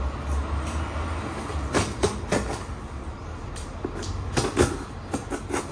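Cardboard box being opened with a box cutter: scattered short clicks and scrapes of the knife and the cardboard, in a cluster about one and a half seconds in and another about four and a half seconds in, over a faint low hum.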